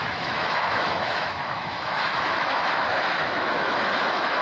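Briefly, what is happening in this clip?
Airbus A320neo's Pratt & Whitney geared turbofan engines running loudly during the landing rollout.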